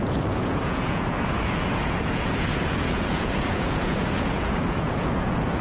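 Steady, loud wind rushing over the camera's microphone as the paraglider flies along the ridge.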